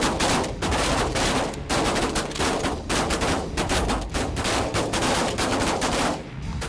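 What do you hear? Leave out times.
A big flock of Canada geese honking in a dense, loud din.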